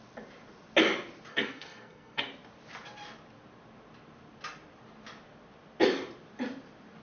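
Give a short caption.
A person coughing several times in a quiet room.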